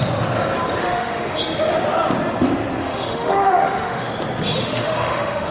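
Dodgeballs bouncing and smacking on a hardwood gym floor, with short high sneaker squeaks among them, all echoing in a large hall.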